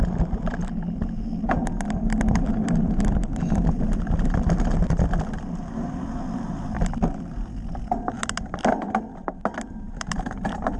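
Wind buffeting an action camera's microphone on a bicycle descending fast, close to 30 mph, with the tyres rumbling over rough ground. Sharp clicks and rattles come often, thicker in the second half.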